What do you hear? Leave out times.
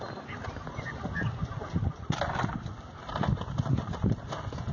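Hooves of a ridden marchador horse thudding and scuffing on stony dirt as it moves quickly about a corral, in a dense, irregular run of strikes.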